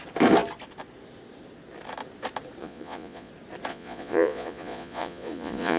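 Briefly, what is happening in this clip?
A screwdriver backing a screw out of a flat tubeless car tyre's tread: irregular scrapes and clicks of the tool and screw working in the rubber, with a few sharper knocks.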